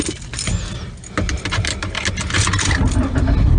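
A string of light clicks and rattles from handling inside a car, with one sharper click about one and a half seconds in.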